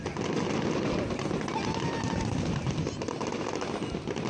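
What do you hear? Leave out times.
Fireworks display with shells bursting into dense glittering stars, giving a continuous rapid crackle over a low rumble of detonations.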